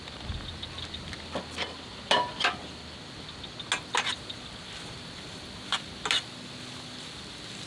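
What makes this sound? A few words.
frying pan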